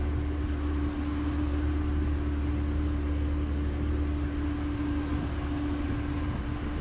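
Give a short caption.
Haines Hunter 550C's engine running steadily at low speed, a constant hum with one held drone and no change in pitch.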